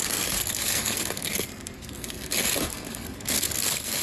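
Plastic bags of frozen broccoli florets crinkling and rustling as they are handled and pulled out of a cardboard display box.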